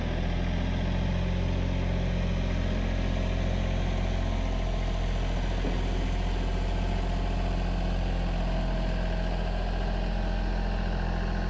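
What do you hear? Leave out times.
Branson 2515h compact diesel tractor's engine running steadily.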